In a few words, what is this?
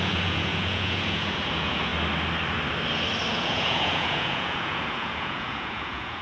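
engine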